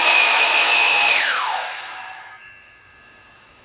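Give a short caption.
DeWalt sliding miter saw starting up and cutting through a 2x4.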